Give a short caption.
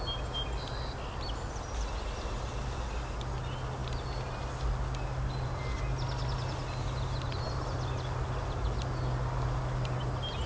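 Meadow ambience: scattered short bird chirps and calls over a steady low hum.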